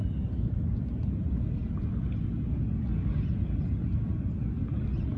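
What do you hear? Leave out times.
Steady low rumble of distant city traffic, with faint, short, scattered high chirps over it.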